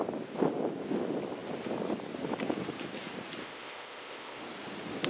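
Footsteps rustling and crunching through dry fallen leaves and twigs, uneven, with a louder crunch near the end, over wind noise on the microphone.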